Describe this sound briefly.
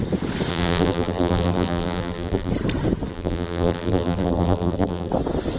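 Wind buffeting the microphone over the steady rush of water along a moving boat's hull.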